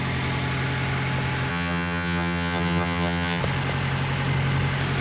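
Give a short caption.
Piper Cherokee's piston engine and propeller running steadily at low power while the aircraft moves on the ground, heard muffled from inside the pilot's headset ear cup.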